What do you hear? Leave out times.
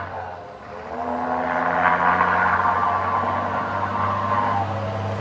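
Diesel engine of a Renault Premium 370 eight-wheel rigid truck pulling toward the listener.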